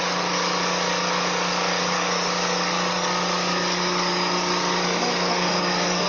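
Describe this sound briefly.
Ampac SW4500-LX seawater reverse-osmosis watermaker in full operation: its feed pump and variable-frequency-driven high-pressure RO pump run with a steady, unchanging hum and hiss, at a noise level not beyond 72 decibels.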